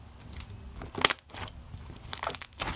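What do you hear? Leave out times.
Milky slime made from glue, lotion and borax activator being scooped, poked and squeezed by hand, giving irregular sticky clicks and pops, some sharp and loud.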